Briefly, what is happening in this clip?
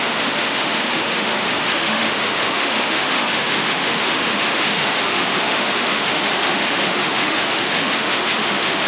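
Rushing water of a mountain waterfall.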